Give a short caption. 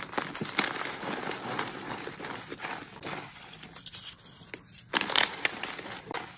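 Blue dyed reformed gym chalk crushed and crumbled in the hands.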